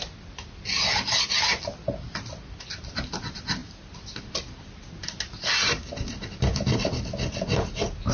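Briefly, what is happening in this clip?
Small hand tools scratching, rubbing and clicking against a tablet's parts during disassembly. The sounds come as scattered clicks and short scrapes.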